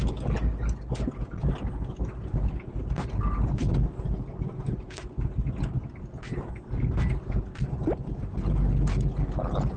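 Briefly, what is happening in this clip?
Car driving on an unpaved dirt road, heard from inside the cabin: a steady low rumble of engine and tyres, with many small knocks and rattles along the way.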